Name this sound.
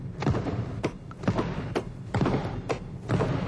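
basketball bounce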